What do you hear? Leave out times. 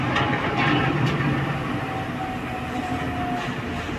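Hydraulic truck tippler platform lowering back toward level.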